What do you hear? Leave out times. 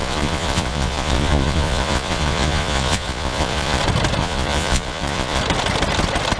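Small vintage single-cylinder stationary engines running steadily, one after another.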